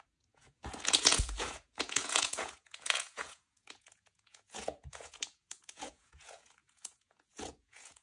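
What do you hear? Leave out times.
Slime being kneaded and stretched by hand. A few faint clicks come first.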